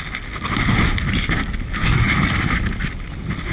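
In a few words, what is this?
ATV engine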